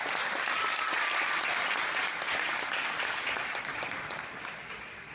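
Crowd applauding in a large gymnasium, the clapping dying away toward the end.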